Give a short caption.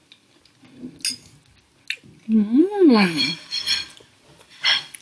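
Close-up eating sounds of a person chewing a mouthful of spaghetti: scattered wet mouth clicks and smacks.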